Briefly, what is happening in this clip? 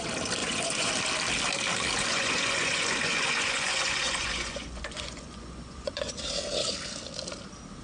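A single knock.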